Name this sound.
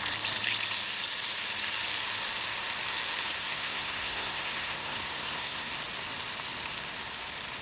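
frying pan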